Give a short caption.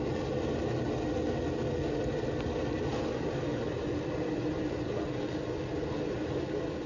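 Wolf rangetop wok burner running at high heat: the gas flame makes a steady rushing sound that holds level throughout.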